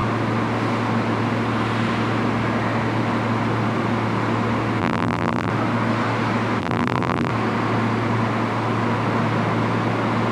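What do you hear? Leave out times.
Steady faint hiss with a low hum underneath, unchanging throughout: room tone and recording noise, with no distinct sound events.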